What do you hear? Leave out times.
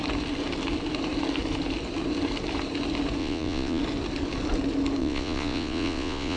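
Bicycle in motion: steady tyre rolling noise with a constant low hum.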